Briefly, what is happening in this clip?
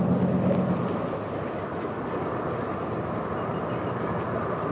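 Boat engine running.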